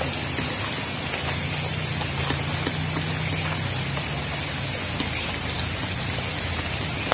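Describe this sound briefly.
Night insects calling.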